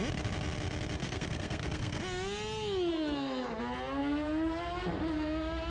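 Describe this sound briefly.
Drag-racing motorcycle engines revving hard, the engine note sweeping up and down several times.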